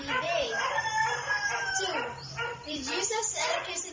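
A rooster crowing, its long drawn-out final note held for about a second.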